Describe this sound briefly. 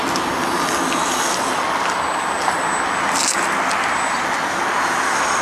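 Hobby King Slow Stick electric model airplane's motor and propeller buzzing steadily overhead, the hum wavering slightly in pitch as it flies.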